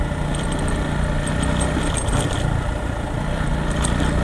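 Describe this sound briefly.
Motorcycle engine running while the bike is ridden.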